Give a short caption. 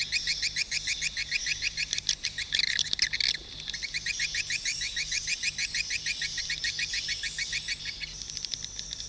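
Recorded swiftlet calls.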